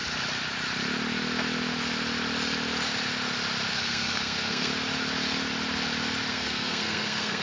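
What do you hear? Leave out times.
Battered yellow bamboo shoot slices frying in a pan of hot oil: a steady sizzle.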